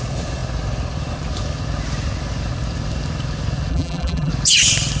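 A baby macaque gives one short, shrill squeal that falls steeply in pitch, near the end. Under it runs a steady low rumble like an idling engine.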